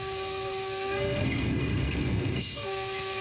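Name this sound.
train horn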